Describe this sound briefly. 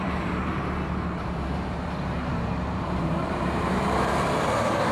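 Road traffic on a multi-lane road.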